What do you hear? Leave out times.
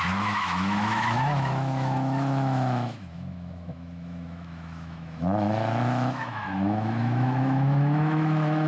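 Nissan S13 drift cars' engines revving hard, the pitch climbing and falling again and again, over the hiss and squeal of sliding tyres.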